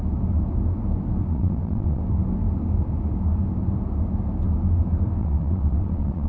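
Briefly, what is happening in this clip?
A car driving in city traffic.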